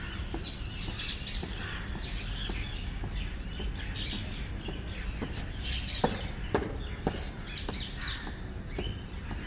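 Many birds chirping and calling, with some cawing, over a steady low outdoor rumble. A few sharp knocks stand out a little past halfway, three in under a second and a half.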